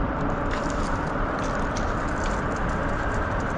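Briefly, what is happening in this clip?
Steady rumble of highway traffic on the bridge directly overhead, echoing off the concrete underside.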